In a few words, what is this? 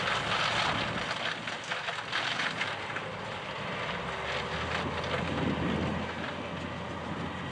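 combine harvester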